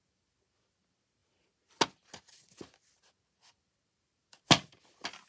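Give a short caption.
Plastic DVD case being handled and turned over in the hand.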